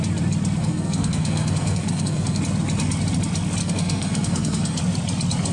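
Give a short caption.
An engine idling steadily, with a fine rapid ticking over it.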